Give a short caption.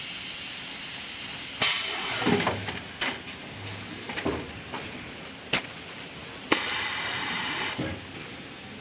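Semi-automatic toilet-roll packing and sealing machine at work.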